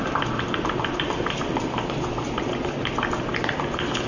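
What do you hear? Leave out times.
Close-miked ASMR mouth sounds into a condenser microphone: dense wet clicks and smacks.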